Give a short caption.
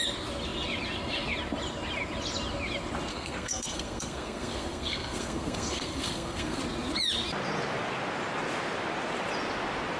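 Parakeet calls.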